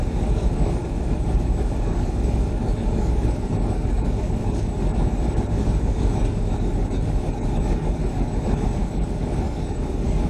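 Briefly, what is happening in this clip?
Chicago CTA Orange Line rapid-transit train running along the track, a steady low rumble of wheels and running gear heard from inside the car.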